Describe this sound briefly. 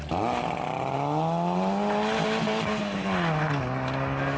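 Fiat Seicento rally car's engine revving hard, its note climbing and falling several times as it accelerates and slows around the markers.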